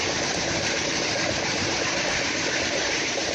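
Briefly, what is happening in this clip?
5-inch gauge miniature Class 37 diesel locomotive running along its track: a steady hum from its drive over the hiss and rumble of wheels on the rails.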